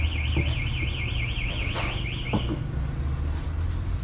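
Car alarm sounding a rapid high warble that sweeps up and down about six times a second, stopping a little under three seconds in, over a steady low rumble.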